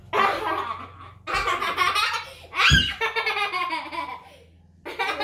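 A young child laughing hard in four long bouts, with a sharp rising squeal about two and a half seconds in.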